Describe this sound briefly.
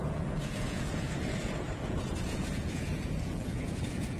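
Indian Railways electric locomotives hauling a container freight train passing close by.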